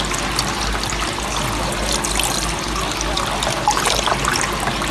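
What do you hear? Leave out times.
Small resin tabletop water-wheel fountain: a thin stream of water trickling steadily from a faux-wood flume onto a plastic water wheel and into its basin, with small splashes.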